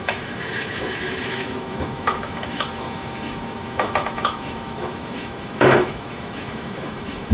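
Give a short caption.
Handling noises from a BGA reballing jig and a small plastic jar of solder balls.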